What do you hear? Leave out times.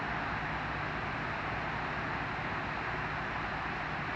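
Steady rush of river water below a dam, an even, unbroken sound that does not change.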